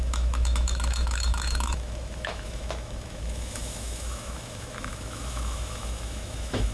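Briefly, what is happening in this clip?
Wire whisk stirring a cocoa glaze mixture in a glass measuring jug: quick clinks and scrapes of the wires against the glass over a low steady hum.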